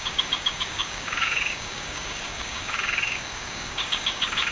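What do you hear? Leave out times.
Frogs calling.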